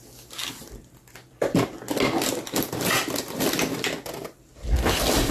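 Hands moving a cardboard shipping box and its packaging: short rustles, scrapes and light knocks in separate bursts, the loudest a little after two and a half seconds in.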